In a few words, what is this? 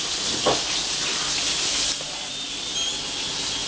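hiss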